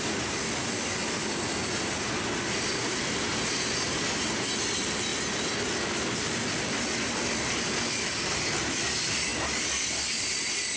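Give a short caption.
Providence and Worcester freight train's open-top hopper cars rolling steadily past, loud steel wheels on the rails with high squealing tones over the rumble.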